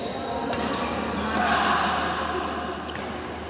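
Badminton rackets striking a shuttlecock during a doubles rally: three sharp smacks, at the very start, about half a second in and about two and a half seconds in, echoing in a large hall.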